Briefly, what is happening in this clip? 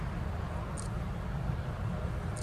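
Airbus A340's four jet engines rumbling steadily as it climbs away after takeoff.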